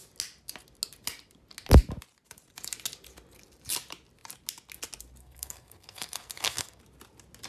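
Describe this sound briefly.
Clear plastic wrap and protective film crinkling and being peeled off a small white power adapter and its coiled cable, in bursts with short pauses.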